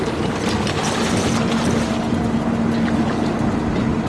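Boat's outboard motor running at trolling speed, a steady hum, under wind and water noise.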